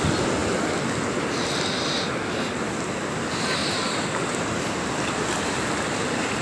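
Steady rushing noise of surf on a beach, with wind buffeting the microphone.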